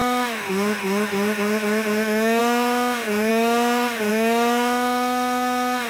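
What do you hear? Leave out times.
Shindaiwa 352 36cc two-stroke chainsaw running at full throttle, a loud, steady high-pitched whine.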